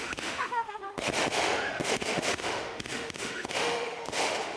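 500-gram, 25-shot consumer firework cake firing: a quick run of sharp bangs from shots launching and bursting. A dense hiss fills in under the bangs from about half a second in.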